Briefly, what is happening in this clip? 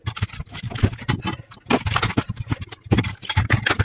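Handling noise from taking apart a surge suppressor's metal case and board: scattered clicks, taps and knocks of metal parts and screws.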